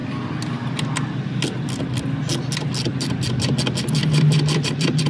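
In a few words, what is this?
ratchet wrench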